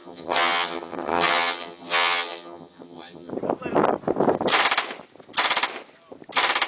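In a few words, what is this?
machine gun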